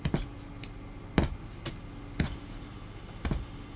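Punch needle stabbing through cloth stretched taut in an embroidery hoop: about six faint clicks at an uneven pace, the loudest about a second in, over a low steady hum.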